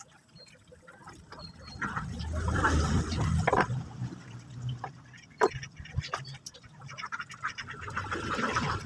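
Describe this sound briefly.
Hands working small wires and a metal DC barrel jack with needle-nose pliers: three sharp clicks of metal on metal, with light rustling and handling in between.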